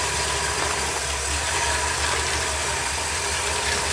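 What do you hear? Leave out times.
Early Ford Bronco's engine running at a low, steady idle as the truck creeps slowly over rock.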